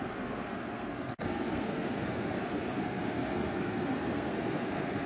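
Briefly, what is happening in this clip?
Ocean surf breaking and washing up a sandy beach, a steady rush of waves.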